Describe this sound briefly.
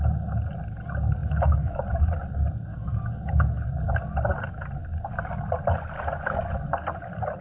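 Low rumble of wind and water around a kayak at sea, with many irregular clicks and knocks on top.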